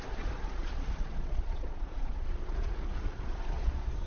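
Wind buffeting the microphone over the wash of waves and water around a fishing boat at sea, as a loud, steady low rumble.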